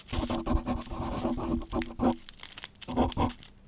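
A metal spoon pressing and spreading soft almond cream into a perforated metal tart ring, giving a squelching squeak that lasts about two seconds, then a short second squeak about three seconds in.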